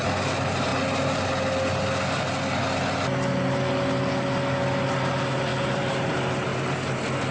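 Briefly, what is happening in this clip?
Diesel engines of a New Holland FR700 forage harvester and a Claas Arion tractor pulling a forage wagon, running steadily while chopping corn silage.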